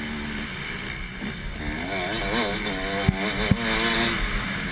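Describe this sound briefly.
Motocross bike engine revving hard, its pitch climbing and falling over and over as the rider works the throttle and gears around the dirt track. It is heard close up from a helmet-mounted camera.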